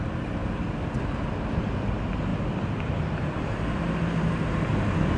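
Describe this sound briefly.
Vehicle engines running at a night road-works site.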